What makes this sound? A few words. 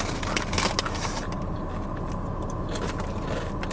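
chips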